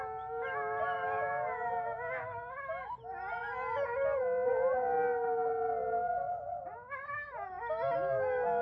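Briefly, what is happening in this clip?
A pack of wolves howling in chorus: several long howls held at different pitches overlap, while other voices rise, fall and waver around them.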